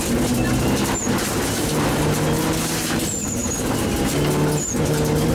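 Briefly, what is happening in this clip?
Mitsubishi Lancer Evo 7's turbocharged four-cylinder engine at full rally pace, heard from inside the cabin, its pitch climbing and dropping back with each gear change. Gravel rattles against the underbody throughout, with a few short, high falling whistles.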